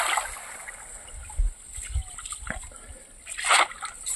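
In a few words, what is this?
water splashing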